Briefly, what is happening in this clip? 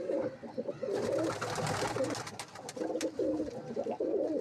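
Domestic pigeons cooing over and over.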